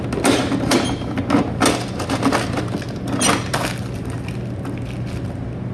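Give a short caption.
Hard plastic clicks, clacks and knocks as a Bruder toy garbage truck and its toy bins are handled by hand, scattered irregularly.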